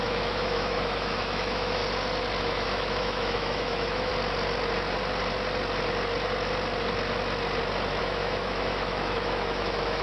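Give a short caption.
MTZ-82 tractor's four-cylinder diesel engine running steadily while the tractor drives through deep snow.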